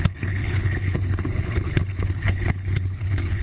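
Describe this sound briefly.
Riding noise from a mountain bike rolling over rough grass and a dirt trail, heard on a camera carried on the bike: a steady low rumble of wind and vibration, with scattered knocks from bumps in the ground.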